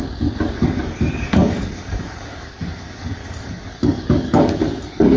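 A series of irregular dull thumps and knocks, the loudest a double knock near the end.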